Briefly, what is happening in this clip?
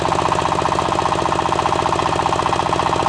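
Single-cylinder horizontal diesel engine running steadily with a fast, even knock, belt-driving a small rotary water-well drilling rig.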